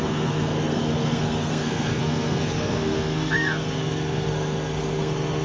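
A rough-terrain forklift's engine running steadily, its note shifting slightly a little past the middle, with one brief chirp just after.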